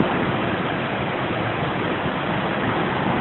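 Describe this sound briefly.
Steady, even rushing noise of the seaside.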